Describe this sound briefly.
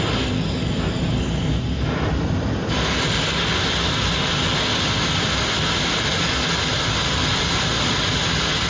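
Oxy-acetylene torch with a cutting tip hissing steadily while heating steel, over the steady roar of a torpedo heater running.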